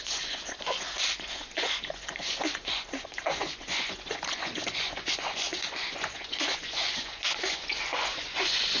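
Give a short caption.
Boxer puppies suckling at their mother: continual wet smacking and sucking clicks, with frequent small squeaks and whimpers from the pups.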